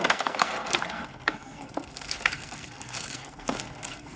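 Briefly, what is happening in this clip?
Clear plastic blister packaging and plastic bags crinkling and crackling as they are handled and pulled out, in a dense run of irregular crackles.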